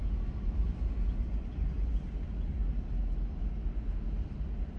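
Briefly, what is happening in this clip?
1967 Ford Mustang's inline six-cylinder engine running as the car drives, with road rumble underneath.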